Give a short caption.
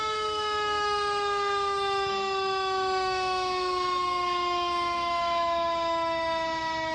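A passing fire engine's siren, wound up just before and now winding down: one long wail that slowly falls in pitch throughout, the steady spin-down of a mechanical siren.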